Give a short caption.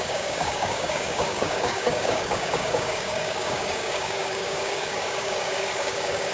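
Horizontal band sawmill running, its blade sawing along a large log as the saw head travels on its rail: a steady mechanical running noise.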